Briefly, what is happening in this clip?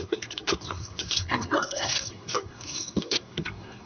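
Plastic spatula scraping and knocking against the glass jar of a food chopper while thick minced chicken mixture is scraped out into a bowl: a string of irregular clicks, taps and short scrapes.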